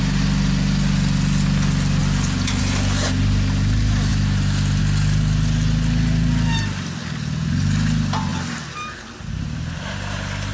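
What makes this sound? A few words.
truck engine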